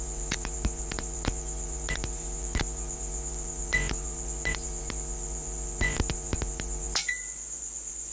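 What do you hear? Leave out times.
Magnetic ballast of a 1980s Philips SL Prismatic compact fluorescent lamp humming at mains frequency, with irregular sharp clicks as the lamp keeps trying to strike. The damaged tube won't light.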